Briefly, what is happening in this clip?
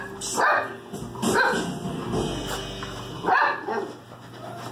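Bullmastiff puppies barking.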